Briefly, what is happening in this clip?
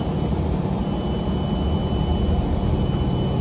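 City bus running, heard from inside the cabin: a steady engine and road rumble.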